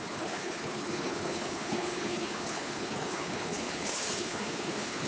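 Factory machinery running: a steady, even noise with a faint hum underneath.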